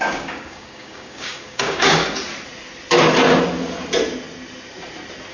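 Clattering knocks of metal pizza pans being handled and put into an oven, with the oven door and shelf knocking; about half a dozen sharp knocks, the loudest two to three and a half seconds in.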